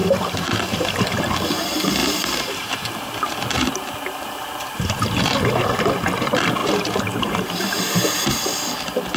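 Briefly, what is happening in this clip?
Underwater recording of a scuba diver's breathing.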